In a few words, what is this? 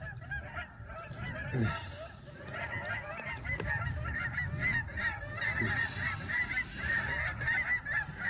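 geese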